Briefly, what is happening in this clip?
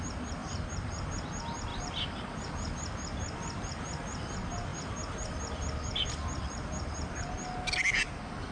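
Riverside ambience.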